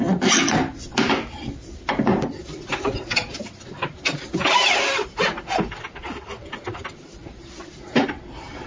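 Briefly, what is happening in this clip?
Irregular clicks, clinks and short scrapes of metal tooling being handled at a stopped wood lathe, as the tailstock drill chuck and bit are swapped for a live centre. The sounds come in bunches.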